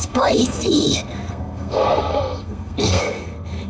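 A voice whispering short breathy phrases, matching the on-screen words "why is it spicy" and "it's a little addicting", over a low steady hum.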